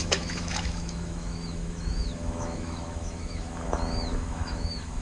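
A small fish splashes into the water about a third of a second in as it is tossed back. Under it runs a steady low rumble, and a faint high chirp repeats about twice a second.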